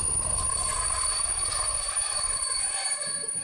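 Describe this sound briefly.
Passenger coaches of a TLK train rolling slowly into a platform, their brakes squealing in steady high tones as the train slows for its stop.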